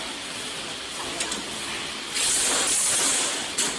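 Corded electric wrench tightening screws into a stainless-steel elevator panel: it runs in a loud hissing burst a little over halfway through, lasting just over a second, with sharp metallic clicks around it.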